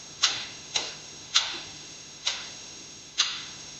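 Five faint, short clicks of a computer mouse button at uneven intervals as letters are drawn stroke by stroke with the mouse.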